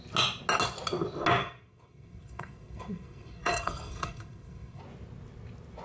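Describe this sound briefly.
Kitchenware clinking and knocking as stuffed eggplant halves are handled in a glass baking dish and a spoon is worked in a bowl.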